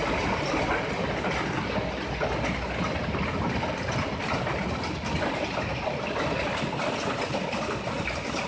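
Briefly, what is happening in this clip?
Hail and heavy rain pelting the asphalt and parked cars, a loud, steady, dense patter of many small impacts.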